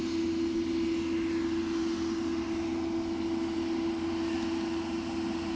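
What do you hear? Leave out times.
A steady motor hum holding one pitch throughout.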